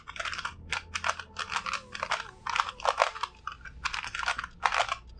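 A new QiYi Sail 6 cm 3x3 speed cube being turned for the first time out of the box: quick, irregular plastic clicks and clacks of its layers turning, several a second.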